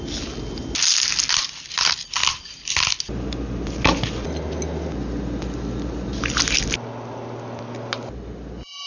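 Crisp crunching and sharp clicks from handling a sliced raw cucumber, a quick run of them and then one sharp click a second later. A steady low hum follows for a few seconds.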